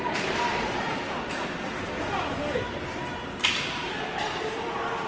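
Ice hockey play heard in an indoor rink: skates scraping the ice and four sharp clacks of stick and puck, the loudest about two-thirds of the way through, over a faint murmur of spectators' voices.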